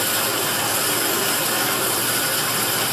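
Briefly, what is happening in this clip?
Silence.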